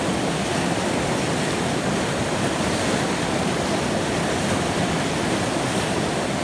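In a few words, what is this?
river rapid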